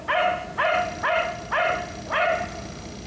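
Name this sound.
dog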